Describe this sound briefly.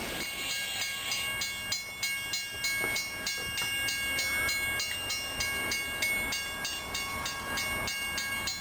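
Grade-crossing warning bells ringing at the railroad crossing, an even, rapid repeating strike over a steady ringing tone, with a faint rumble of rail traffic underneath.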